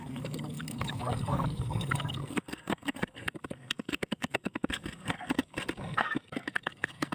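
A large knife chopping rapidly on a wooden cutting board, slicing through onion and tomato, with several quick strokes a second starting about two seconds in. Before that there is a steady low background rumble.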